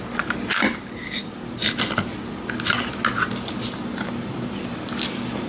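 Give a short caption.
Hard plastic parts of a toy bird and its cage clicking and knocking irregularly as they are handled and pulled apart.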